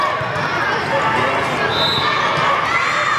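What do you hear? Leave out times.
Volleyballs being hit and bouncing, over a steady babble of many players' and spectators' voices and shouts in a large echoing hall.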